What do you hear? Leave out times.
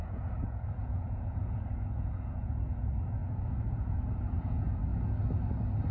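Union Pacific diesel locomotives leading a double-stack freight train approaching, their engines a low steady rumble growing gradually louder.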